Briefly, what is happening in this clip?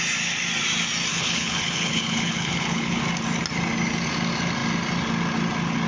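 Tsuzumi TIG5000iSDF inverter generator running steadily on LPG.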